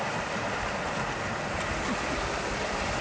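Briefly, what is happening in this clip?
Steady rush of wind and water under way on a sailboat.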